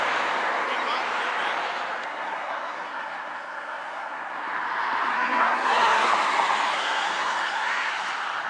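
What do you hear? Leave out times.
Road traffic passing on a busy multi-lane road.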